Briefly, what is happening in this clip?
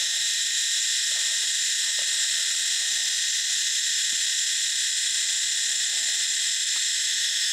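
Steady, high-pitched insect chorus droning without a break, with a few faint light taps.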